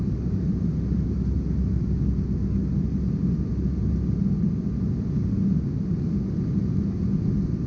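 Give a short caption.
Steady low cabin rumble of an Embraer ERJ-190 airliner climbing out, its GE CF34-10E turbofan engines and airflow heard from inside the cabin at a window seat by the wing.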